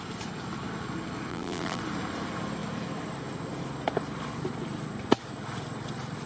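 Outdoor ambience with a steady low hiss and rumble, broken by a few sharp clicks: two close together about three and a half seconds in, and a louder single click about a second later.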